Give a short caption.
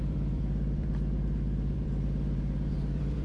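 Fishing trawler's inboard engine running steadily, a loud low drone with several held tones.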